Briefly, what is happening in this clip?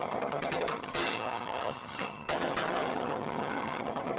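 Skateboard sounds.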